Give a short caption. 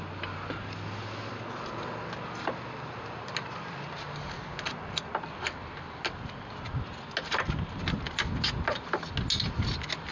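Screwdriver tip scraping and picking at caked dried mud on a metal steering rack, with flakes cracking off in quick, irregular clicks and scratches.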